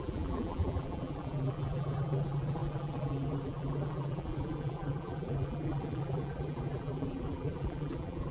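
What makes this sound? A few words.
helicopter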